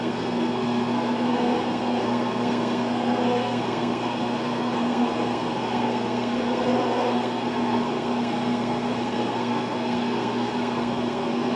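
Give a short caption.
Kalamazoo 7AW horizontal metal-cutting bandsaw starting up and running steadily, its blade feeding down through metal stock with a steady motor hum.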